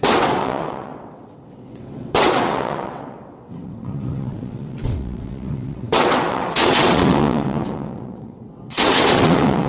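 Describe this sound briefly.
.30-06 Browning Automatic Rifle M1918 firing about seven single shots and short full-auto bursts, each with a sharp crack and a long echo off the indoor range.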